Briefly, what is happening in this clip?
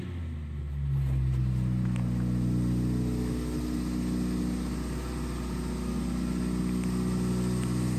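1998 Chevy Prizm's 1.8L four-cylinder engine running at raised revs, near 3,000 rpm.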